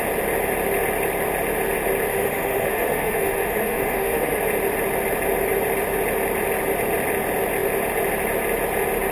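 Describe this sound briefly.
Off-road vehicle engine running steadily at low revs, with no revving.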